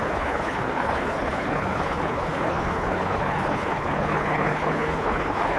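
Steady rumble of distant road traffic, with a low engine hum that grows in the middle and fades near the end.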